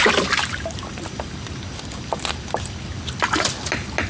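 Water dripping and splashing from a wet gillnet as it is handled: about seven sharp, separate drips and small splashes in the second half.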